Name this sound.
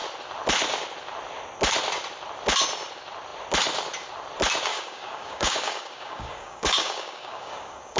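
pistol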